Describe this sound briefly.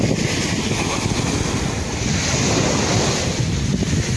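Small sea waves washing onto a sandy shore, with wind buffeting the microphone in a steady, gusty rumble.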